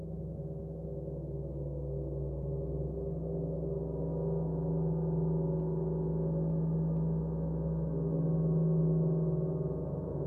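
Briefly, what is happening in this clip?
A 36-inch Sun Gong is played continuously with a soft felt mallet, giving a sustained, building wash of overlapping tones over a deep low hum.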